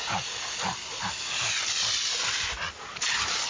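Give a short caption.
Lawn sprinklers spraying with a steady hiss that wavers in tone now and then, with short knocks and rustles from dogs moving through the spray close by.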